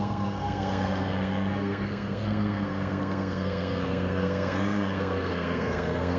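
Case IH tractor's diesel engine working hard under load as it pulls a weight-transfer sled, a steady drone that drops a little in pitch about five seconds in.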